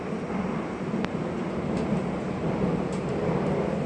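Steady low rumble of an RER E commuter train running, heard inside the passenger car, with a couple of faint ticks.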